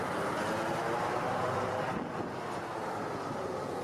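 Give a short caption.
Carnival thrill ride machinery running steadily with a hum while the ride's long arm swings.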